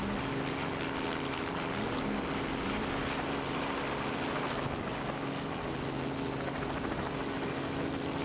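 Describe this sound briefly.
Helicopter rotor and engine running steadily in flight, heard from on board through an open door.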